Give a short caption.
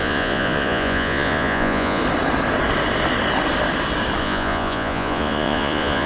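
Steady roar of an aircraft engine.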